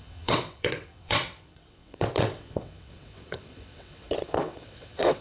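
A small hammer tapping a 2 mm pin punch to drive out the centre pin of a Hornby Ringfield loco motor: about five sharp taps in the first two and a half seconds, then several spaced knocks and clicks as the loosened motor parts are handled.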